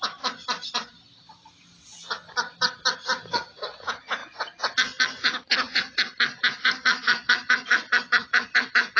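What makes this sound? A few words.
poultry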